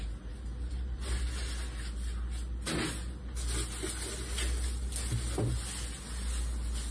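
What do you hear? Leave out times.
Rummaging through the lower drawers of a refrigerator: irregular knocks, clatters and rustling of containers and bags, over a steady low hum.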